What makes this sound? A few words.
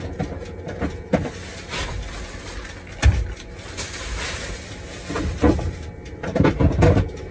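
kitchen handling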